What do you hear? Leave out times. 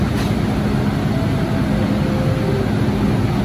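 An MTR M-Train stands at the platform, its equipment humming steadily over station noise.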